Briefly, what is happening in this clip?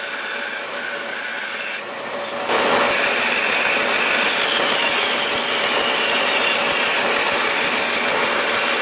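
Bandsaw cutting a dark hardwood block, a steady whir with the hiss of the blade through the wood.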